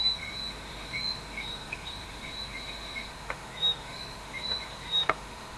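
Tropical forest chorus of insects and small frogs: steady high-pitched chirping, with short notes repeating over and over. A few sharp clicks come in the second half.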